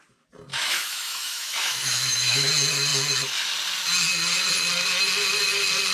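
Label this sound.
rotary tool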